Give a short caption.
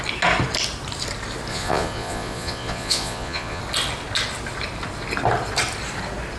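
Eating sounds: about ten short, scattered clicks and smacks of fingers picking food off a stainless steel tray, with chewing.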